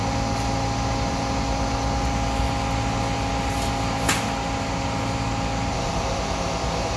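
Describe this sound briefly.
Steady machine hum with several steady tones.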